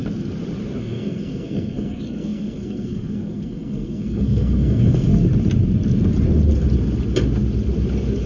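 Boat's outboard motor idling, then given more throttle for about three seconds in the middle, a louder low rumble, before settling back to idle. A single sharp knock comes near the end.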